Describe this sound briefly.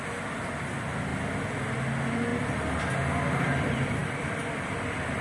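Solaris Urbino 12 city bus heard from inside the cabin.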